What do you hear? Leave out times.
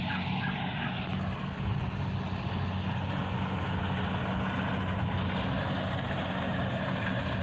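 Rice combine harvester running steadily while it cuts and threshes, its engine and machinery heard across the field.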